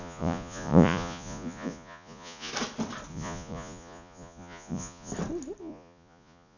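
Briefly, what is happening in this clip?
A collie and a Belgian Tervuren puppy play-fighting.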